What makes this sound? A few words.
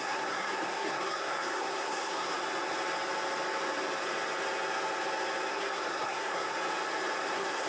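wood lathe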